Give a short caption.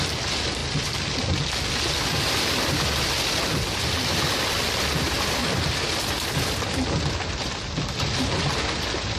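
Heavy rain falling on open desert ground, a steady hiss, with wind gusting against the microphone in low, uneven rumbles.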